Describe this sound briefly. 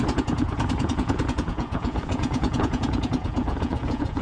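Small outrigger-boat (bangka) engine starting and catching almost at once.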